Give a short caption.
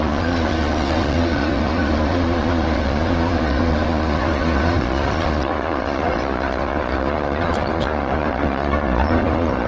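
Zoomlion ZD160S-3 crawler bulldozer working: its diesel engine runs steadily under load while its steel tracks clank.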